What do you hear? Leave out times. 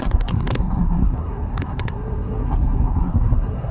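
Car driving along: a steady low rumble of engine and tyre noise.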